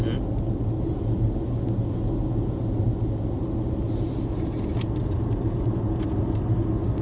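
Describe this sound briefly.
Steady low rumble of road and engine noise, as heard inside a moving car.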